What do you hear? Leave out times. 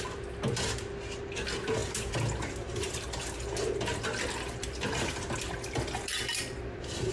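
Glass canning jars clinking and knocking on a wooden cutting board as cucumber slices are packed into them by hand, with a few knocks of a metal pot.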